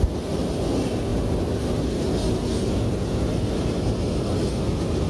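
Light-rail train of Manila's LRT Line 1 pulling into the station along the far track: a steady, loud rumble of wheels on rails, with a single click about a quarter second in.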